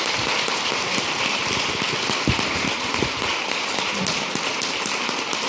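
An audience applauding steadily, many hands clapping in a dense patter.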